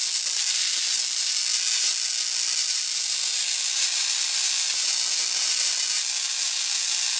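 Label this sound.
electrical discharge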